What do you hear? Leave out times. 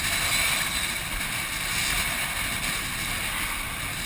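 Wind buffeting a head-mounted camera's microphone out on an open tidal flat.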